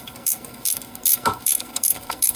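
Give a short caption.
Hand ratchet wrench clicking as it turns down the fuel rail bolts on a 2.4 L Ecotec engine.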